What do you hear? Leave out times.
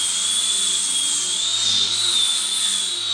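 Angle grinder grinding the threads off a rusted steel bolt held in a vise: a high motor whine over a harsh grinding rasp that wavers slightly in pitch as the disc bites.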